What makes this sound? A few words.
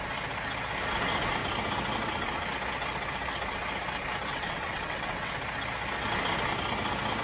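truck engine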